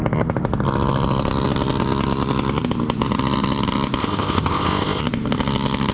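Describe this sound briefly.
Motorcycle engine running and being revved, its pitch rising and falling repeatedly.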